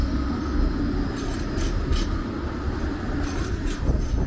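Blackpool heritage tram running on its rails, a steady rumble with a handful of sharp clicks from the wheels. Wind buffets the microphone.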